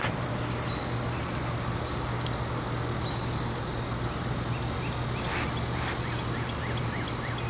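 Outdoor evening ambience under a steady low hum, with faint high insect chirping. About five and a half seconds in, an animal call: a run of about eight quick chirps, each gliding downward. No thunder is heard.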